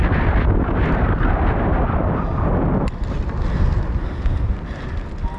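Wind buffeting the microphone of a bike-mounted camera while a cyclocross bike is ridden fast over rough ground, mixed with tyre and trail noise. The rush eases about halfway through, with a sharp click as it drops.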